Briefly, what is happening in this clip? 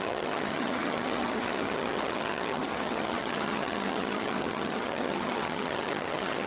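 Outboard motors of small boats running at speed through choppy inlet water, under a steady rush of waves and spray.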